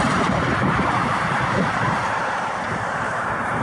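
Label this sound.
road traffic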